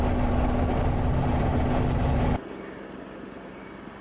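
Military attack helicopter in low flight, heard loud and close: dense rotor and engine noise with a steady hum. About two and a half seconds in it cuts abruptly to the much quieter, more distant sound of a helicopter in flight.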